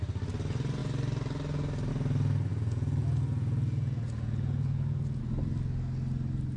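A small motorcycle-type engine running close by, with a steady low pulsing note that swells in the middle and eases off near the end.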